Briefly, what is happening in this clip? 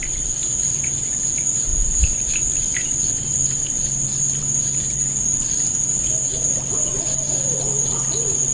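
Night-time crickets trilling in one unbroken, high-pitched chorus.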